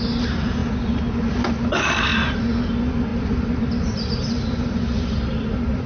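Dump truck's diesel engine running with a steady low rumble and hum, with a sharp click and then a brief hiss about two seconds in.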